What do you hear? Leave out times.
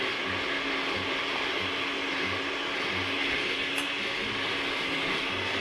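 Steady machine hum with a constant low tone, with a few faint clicks over it.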